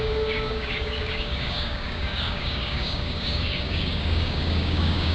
本福村, Liuqiu Township - Waterfront Park
Waterfront Park, Birds singing, Traffic Sound, A distant ship whistle
Pingtung County, Taiwan, 1 November 2014